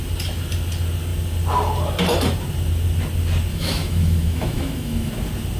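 Handling noise as a harmonica neck holder is lifted off over the head and gear is moved: scattered clicks and a louder metal clatter about two seconds in. Under it runs a steady low electrical hum.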